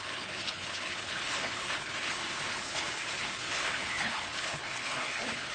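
Rice noodles and beef sizzling in a nonstick frying pan with a splash of water just added, stirred and scraped with a wooden spatula. A single sharp knock near the end, after which the sizzle is much quieter.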